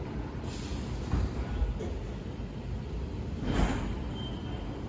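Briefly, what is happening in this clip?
Metro train cabin noise.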